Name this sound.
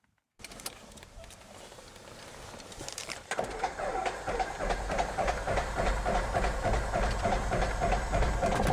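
airplane engine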